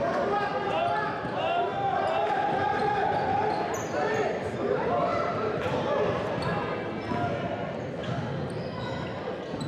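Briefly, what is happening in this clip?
Basketball being dribbled on a hardwood gym floor, with players and spectators talking and calling out all through, echoing in a large gym.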